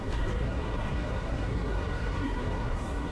Sint-Jans-Molenbeek, Belgium - Avenue Roovere
Just behind the building the sounds of the 'carrefour' are dimmed, easier to hear the quiet presence of people walking by.